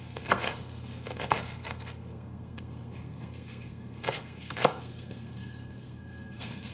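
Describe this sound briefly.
Chef's knife chopping an onion on a wooden cutting board.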